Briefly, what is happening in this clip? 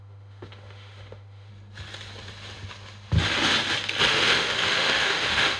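Thin plastic produce bags crinkling and rustling in two loud stretches as vegetables are pulled out of them.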